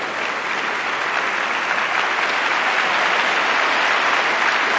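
Arena audience applauding and clapping, fairly quiet and slowly swelling.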